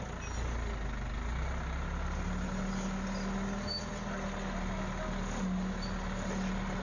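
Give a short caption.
Engine and hydraulics of a truck-mounted log crane running steadily under load as it lifts and swings a bundle of timber logs.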